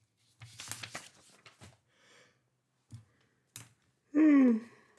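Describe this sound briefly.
Paper rustling and handling with a few light clicks.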